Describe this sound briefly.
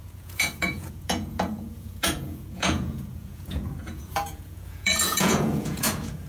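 Sharp metal clanks and clinks as a brake lathe's steel arbor shaft and cones are handled and fitted.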